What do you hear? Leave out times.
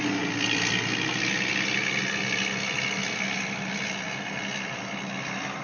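Combine harvester running while harvesting grain.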